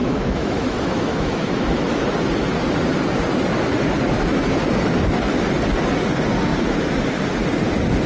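Ocean surf rushing steadily, a continuous even wash of water noise with no single wave breaks standing out.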